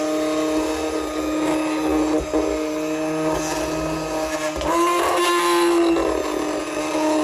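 Handheld stick blender running steadily in a stainless steel pot of cream soap batter, bringing it toward trace. About four and a half seconds in it gets louder and slightly higher-pitched for a second or so, then settles back.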